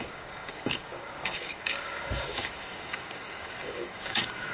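Light handling noises of card pieces being slid and picked up on a wooden table, with small taps and one sharp click a little over four seconds in.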